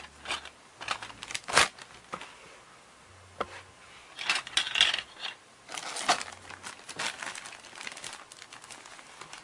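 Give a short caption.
Thin clear plastic parts bags crinkling as they are handled and emptied, in irregular bursts with short pauses.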